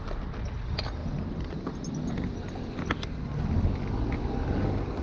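Steady rumble of wind on the microphone and road noise from a road bike being ridden, with a few sharp clicks about a second and two and a half seconds in.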